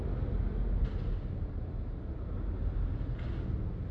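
Steady low rumble of outdoor noise, wind on the microphone mixed with street traffic, with two faint brief rustles about a second in and near the end.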